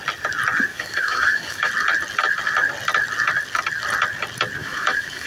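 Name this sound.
fishing reel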